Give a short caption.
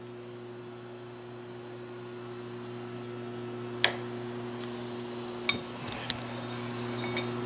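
Metal tools and parts clinking and knocking now and then over a steady electrical hum.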